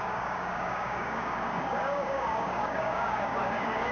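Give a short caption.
Stadium crowd noise: many voices blended into a steady wash.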